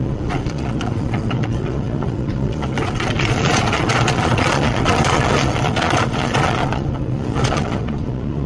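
Paper-bag rustling and the clatter of items being packed into a paper bag at a store checkout, loudest from about two and a half to six and a half seconds in, over a steady low hum.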